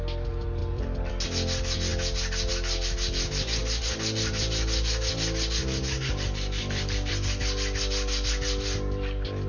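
A brake pad rubbed back and forth on a sheet of sandpaper in quick, even strokes, scuffing its friction surface. The sanding stops about eight and a half seconds in, and three sharp taps follow near the end.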